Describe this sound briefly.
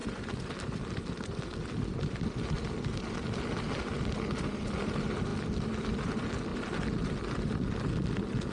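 Electric unicycle tyre rolling over a gravel trail, a steady crackling hiss, with wind buffeting the microphone.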